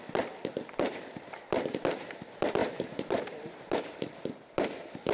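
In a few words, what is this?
fireworks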